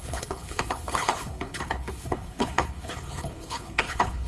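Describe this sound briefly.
Spatula stirring and scraping a thick mash of cooked beetroot and ground coconut paste around a nonstick frying pan, in irregular soft scrapes and taps. This is the coconut paste being mixed into the beetroot for pachadi.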